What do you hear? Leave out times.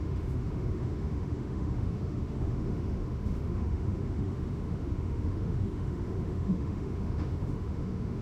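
Cabin noise inside a Class 450 Desiro electric multiple unit under way: a steady low rumble of wheels on the track, with a faint steady high whine running over it.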